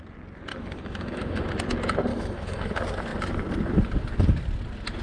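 Mountain bike being ridden: a steady low rolling rumble from the tyres and frame, with scattered sharp rattling clicks. Two heavier knocks come about three and a half seconds in as it runs onto a rough grass track.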